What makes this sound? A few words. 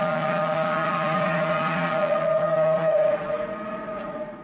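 horn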